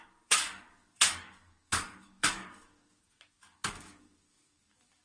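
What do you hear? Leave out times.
Sharp metallic knocks on a white steel trolley's perforated shelf and frame as it is seated into place.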